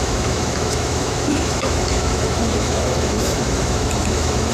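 Eating sounds from a bowl of noodle soup, with a sharp clink about two seconds in and a few fainter clicks of a soup spoon and chopsticks against the bowl. A steady low hum runs underneath.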